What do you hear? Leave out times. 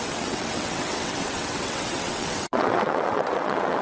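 Muddy flash-flood torrent rushing, a loud, steady wash of water noise.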